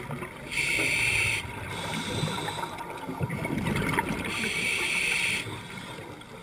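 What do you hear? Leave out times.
Scuba diver breathing through a regulator, heard underwater.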